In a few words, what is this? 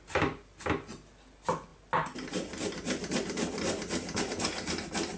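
knife chopping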